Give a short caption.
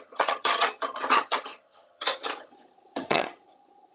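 Metal bar clamps clicking and knocking as they are loosened and lifted off glued-up pine panels.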